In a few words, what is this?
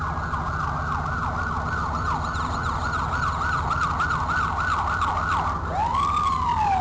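fire engine siren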